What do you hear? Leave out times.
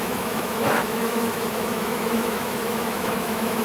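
Carniolan honeybees buzzing in flight around a hive, a steady hum of many wings.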